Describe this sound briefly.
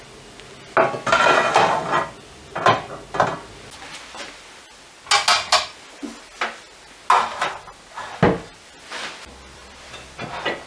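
Ceramic pots, glass jars and a baking dish being set down and shifted on wooden cupboard shelves: irregular clinks and knocks, a few ringing briefly.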